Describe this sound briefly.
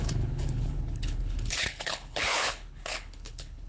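Packing tape being pulled off the roll through a hand-held tape dispenser in repeated short, loud ripping pulls, with crackling as the tape is wrapped around and pressed onto a woven bamboo basket.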